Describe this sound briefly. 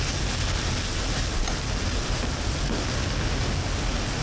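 Pork belly (samgyeopsal) and aged kimchi sizzling on a hot griddle plate.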